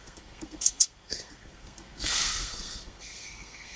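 Two quick mouse clicks, then a person's noisy breath out close to the microphone, a short snort-like exhale lasting about a second.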